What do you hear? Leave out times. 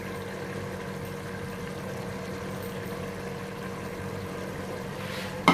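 Kitchen sounds at a gas stove: a steady hum under occasional sharp knocks and clatter of utensils against an aluminium pot.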